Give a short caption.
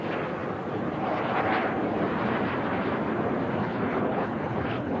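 Jet noise from Kawasaki T-4 trainers, each with twin F3 turbofans, flying aerobatics overhead.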